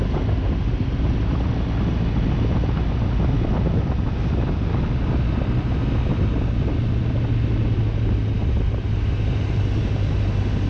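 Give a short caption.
BMW touring motorcycle's engine running steadily at a cruise, with wind rushing over the microphone.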